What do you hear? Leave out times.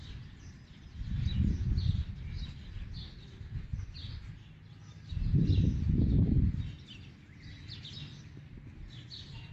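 Many small birds chirping busily, short repeated high chirps.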